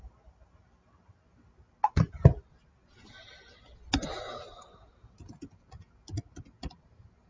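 Scattered sharp clicks and knocks close to the microphone, the loudest a pair about one and a half seconds in, with a brief rustling noise around three and a half seconds in and a few lighter clicks after it.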